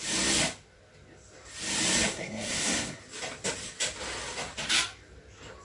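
Hands rubbing and wiping the bare glass of an LCD panel to clear leftover polarizer-film glue: a short rasping stroke near the start and a longer one about one and a half seconds in, then smaller scrapes and one short sharp sound about four and a half seconds in.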